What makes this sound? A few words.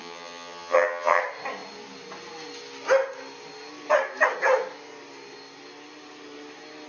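dog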